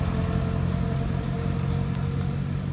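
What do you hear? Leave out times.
A motor vehicle engine running steadily with a low hum, slowly fading.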